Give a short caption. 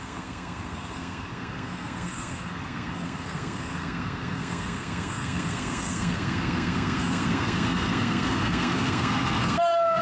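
EP07 electric locomotive hauling passenger coaches approaches along the track, its rumble of motors and wheels on the rails growing steadily louder.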